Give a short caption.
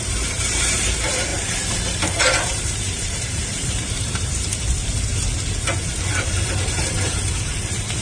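Food sizzling on a griddle and over a gas grill: onions and peppers on the flat-top and ribeye steaks over flaring burner flames, a steady hiss over a low rumble.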